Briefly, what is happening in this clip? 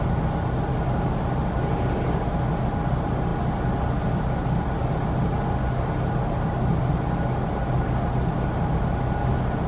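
New Flyer Xcelsior XD40 diesel transit bus heard from inside the cabin, its engine and ventilation running at a steady hum with several steady tones while it stands.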